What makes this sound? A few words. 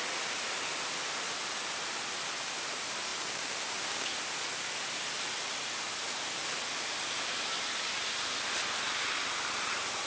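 ambient noise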